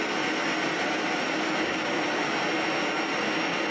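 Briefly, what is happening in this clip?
A CNC wood router running and routing a board: a steady, unbroken machine drone with a thin high whine held throughout.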